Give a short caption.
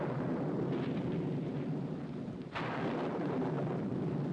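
Thunder rumbling steadily.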